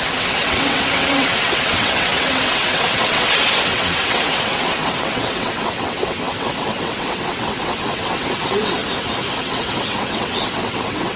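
Outdoor forest ambience: a steady hiss, with a brief rustle in the leaf litter about three and a half seconds in, then a faint, fast, even ticking.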